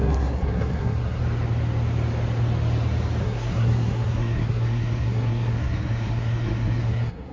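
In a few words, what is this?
car engine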